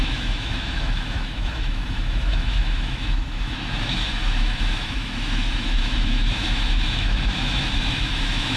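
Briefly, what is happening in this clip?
Wind buffeting a head-mounted camera's microphone while a snowboard slides and scrapes over packed, groomed snow.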